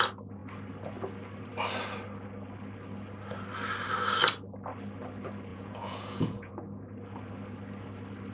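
Someone slurping sips of tea from a ceramic mug: four noisy sips, the third the longest and loudest, then a soft knock about six seconds in as the mug is set down on the table. A steady low hum runs underneath.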